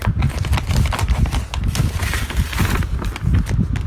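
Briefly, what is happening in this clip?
Paper shopping bag crinkling and rustling in irregular crackles as hands open it and reach inside.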